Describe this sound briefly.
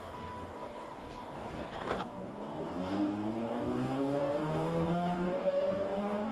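Electric train's traction motors whining, rising steadily in pitch and getting louder as the train pulls away. Before the whine starts there are two sharp clunks.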